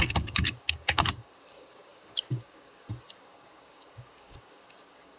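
Computer keyboard being typed on: a quick run of keystrokes entering a login password over about the first second and a half, then a few scattered single clicks.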